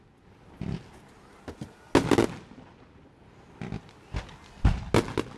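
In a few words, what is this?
fireworks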